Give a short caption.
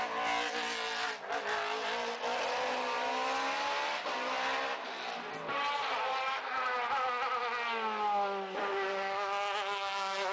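Race car engines at racing revs on a hill-climb course, the engine note rising and falling again and again as the cars slow for a hairpin and accelerate away.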